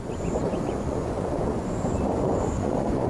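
Low, steady outdoor rumble of wind noise that fades in from silence at the very start.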